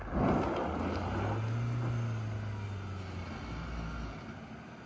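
A vehicle on an off-road hill-climb track: a sudden burst of noise about half a second in, then a low engine note that rises and falls over a few seconds before dying away.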